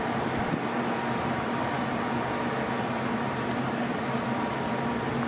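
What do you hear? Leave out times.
Steady machinery drone heard aboard a Hurtigruten coastal ship: an even low hum with a fainter steady higher tone, broken only by a couple of faint clicks.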